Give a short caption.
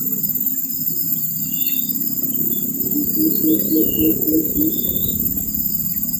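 Steady high-pitched insect drone with scattered short bird chirps. Under it, a louder low rumble swells and fades.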